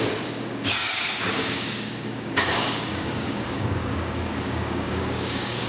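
CNC vertical milling machine starting its program: three sudden hissing bursts over about three seconds, over a steady machine hum. Near the end a steady hiss rises as coolant sprays onto the cutter.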